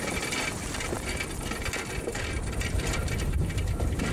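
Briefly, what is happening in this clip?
Quick footsteps through grass, with the grass swishing and scattered small clicks and rubbing throughout.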